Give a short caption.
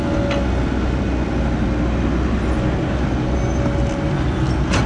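Caterpillar 312B hydraulic excavator's diesel engine running steadily under digging load, with scattered sharp clanks and knocks from the bucket and boom linkage.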